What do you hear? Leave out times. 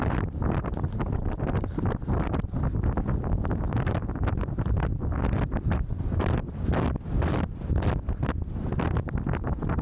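Loud wind buffeting the microphone of a jockey-worn camera on a galloping racehorse: a heavy, steady rumble broken by frequent irregular thumps and knocks.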